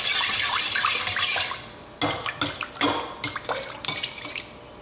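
Water running from a kitchen tap, then a spoon and utensils clinking and knocking against mixing bowls, then the tap running again near the end.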